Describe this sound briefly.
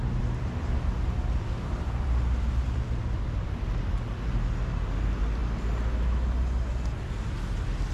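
City road traffic on a wet street: a heavy vehicle engine's low hum over a steady hiss of tyres and rain.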